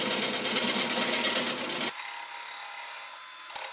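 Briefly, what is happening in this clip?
Gouge cutting into a sugar maple blank spinning on a wood lathe, wood shavings tearing off.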